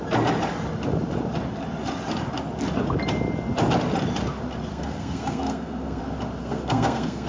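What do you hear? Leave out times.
Komatsu hydraulic excavator running steadily under load as it digs and moves soil, with a low engine rumble and occasional sharp knocks and clunks.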